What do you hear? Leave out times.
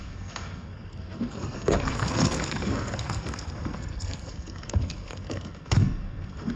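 Irregular knocks and clacks, a few of them loud, with brief rustling handling noises over a steady hiss, from bleach bottles, buckets and a sponge being handled.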